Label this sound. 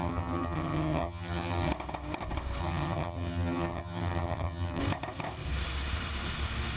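car engine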